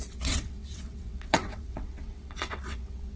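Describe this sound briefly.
Serrated knife sawing through a baked semolina (rava) cake: faint rasping strokes with scattered light clicks of the blade in the crust.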